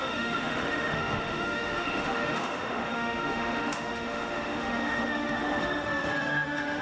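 Israel Railways double-deck passenger coaches rolling slowly past with a steady high-pitched metallic squeal from the wheels, which sags slightly in pitch near the end, over a low rumble. Two sharp clanks come from the running gear partway through.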